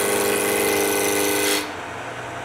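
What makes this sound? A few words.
wood lathe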